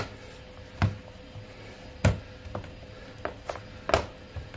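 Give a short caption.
The bottom cover of an HP Pavilion x360 laptop is pressed down around its edges, its retaining clips snapping into place in a series of sharp clicks at irregular intervals.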